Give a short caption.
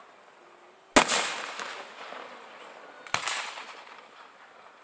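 Aerial firework shells bursting in the sky: four sharp bangs.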